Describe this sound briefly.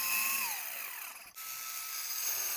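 Compact corded circular saw cutting plywood in two runs.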